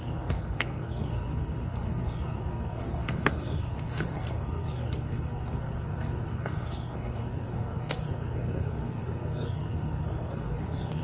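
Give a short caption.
A steady, high-pitched insect chorus.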